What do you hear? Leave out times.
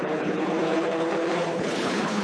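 Race car engine at full throttle climbing through a bend.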